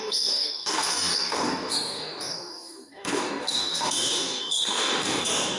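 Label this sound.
handball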